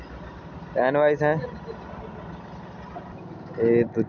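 Mahindra Scorpio SUV's engine running steadily as it is driven slowly.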